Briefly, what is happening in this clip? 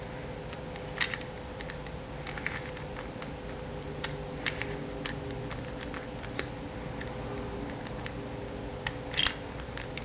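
Plastic pieces of a custom shape-modded 3x3x2 domino twisty puzzle clicking irregularly as its layers are turned by hand.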